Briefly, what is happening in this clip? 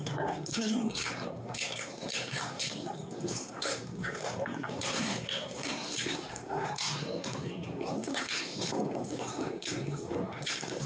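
Close-up wet eating sounds: mouths chewing and smacking on meat eaten by hand, with frequent irregular sharp wet clicks.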